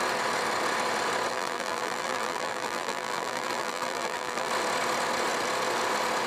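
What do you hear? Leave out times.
Milling machine spindle running a carbide-insert face mill through a light finishing cut (about ten thousandths) across a metal block: a steady machine whine over dense cutting noise.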